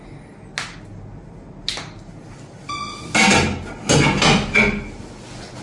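Toe joints popping with short sharp cracks as they are pulled one by one, twice in the first half. Halfway through comes a brief squeak, then a loud clatter of knocks and scraping.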